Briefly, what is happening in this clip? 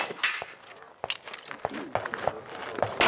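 A handgun fired in quick strings of shots, with steel plate targets ringing when hit. The shots come in clusters.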